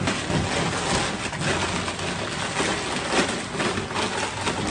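Crumpled packing paper rustling and crinkling continuously as china cups are unwrapped by hand from a cardboard box.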